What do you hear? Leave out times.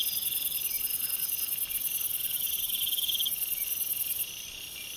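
Night insects chirping in steady, repeating trains of high trills.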